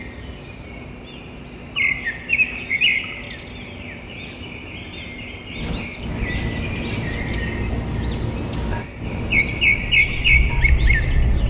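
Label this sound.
birds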